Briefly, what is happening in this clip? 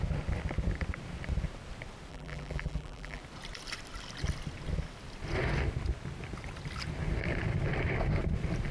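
Wind rumbling on the microphone at the water's edge, with irregular splashing and rustling as a landing net holding a trout is handled and dipped in the water.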